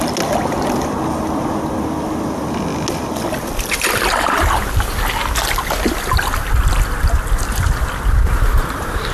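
Water splashing and trickling around a canoe on a river, with a couple of sharp knocks and a louder splash about four seconds in. A low rumble comes in during the second half.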